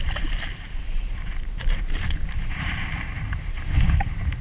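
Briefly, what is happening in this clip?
Harbour water slapping and lapping against a jet ski's hull, with wind rumbling on the microphone.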